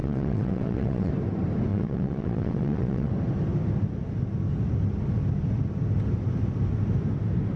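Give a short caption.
Boeing 787-9 cabin noise in flight: a loud, steady low rumble of airflow and engines heard from a window seat.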